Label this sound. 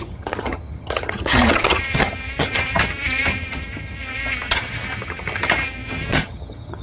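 mosquito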